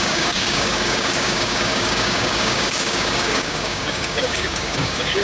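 A delivery van's engine running, with a few sharp knocks like doors closing; the engine noise drops away a little past halfway.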